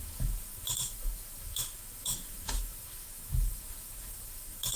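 Computer mouse clicking while adjusting settings: about six sharp single clicks spaced roughly half a second to a second apart, the last two close together near the end, over faint low room noise.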